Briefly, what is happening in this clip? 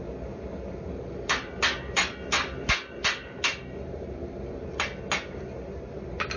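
Blows struck on a red-hot steel spatula clamped in a vise, bending it behind the blade. A few single strikes come first.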